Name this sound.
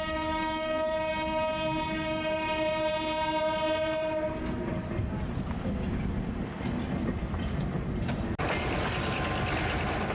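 train horn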